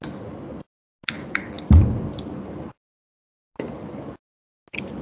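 A cardboard box being handled on a table: faint rustling, a few light clicks and one dull thump about two seconds in. The thump is the loudest sound. The sound cuts in and out with hard silent gaps, as through a video call's noise suppression.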